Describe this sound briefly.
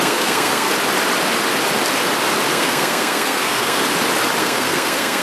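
Shallow river running over a bed of pebbles and stones: a steady rush of flowing water.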